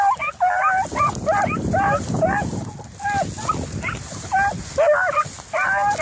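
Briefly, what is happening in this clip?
Beagles baying as they run a trail.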